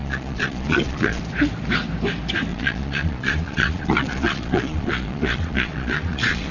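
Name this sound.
dog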